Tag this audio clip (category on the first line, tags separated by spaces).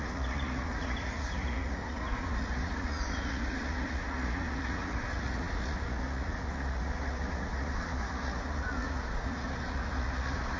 Soundscapes > Nature
nature artistic-intervention alice-holt-forest soundscape data-to-sound phenological-recording weather-data raspberry-pi sound-installation natural-soundscape modified-soundscape Dendrophone field-recording